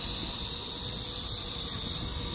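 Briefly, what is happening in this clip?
Parrot AR.Drone quadcopter lifting off and hovering low.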